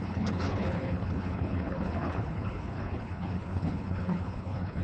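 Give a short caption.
Steam train of C11 325 hauling 14-series coaches running away down the line: a steady low rumble with a few sharp clicks.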